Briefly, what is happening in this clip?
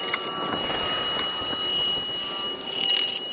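Corded Dremel rotary tool cutting through black ABS plastic sheet: a high, steady whine over a gritty cutting noise.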